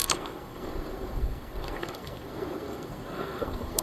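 Water sloshing and lapping at a river's edge, with a short noisy burst right at the start and a sharp click near the end.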